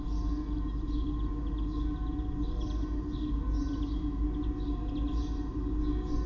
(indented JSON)
{
  "title": "from/behind window, Mladinska, Maribor, Slovenia - saturday noon siren, pigeons, swallows, glass bowl",
  "date": "2014-05-03 12:00:00",
  "latitude": "46.56",
  "longitude": "15.65",
  "altitude": "285",
  "timezone": "Europe/Ljubljana"
}